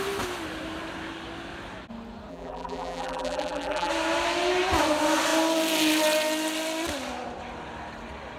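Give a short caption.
About six supercars and racing cars driving past one after another under hard acceleration, each engine note climbing through the revs as the sound swells and fades. They include a Ferrari Roma Spider and the Ferrari 499P hypercar with its twin-turbo V6 hybrid.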